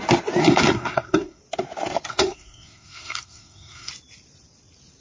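Water poured from a plastic bottle into a metal bowl of green leaves, then hands swishing and squeezing the wet leaves. The handling is faint, soft crinkling and splashing after about two and a half seconds.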